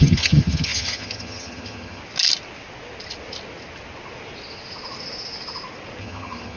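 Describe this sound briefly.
Corn kernels being cracked off a dried cob by hand.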